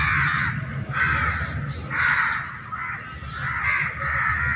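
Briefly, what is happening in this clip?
A dense, continuous chorus of many bird calls.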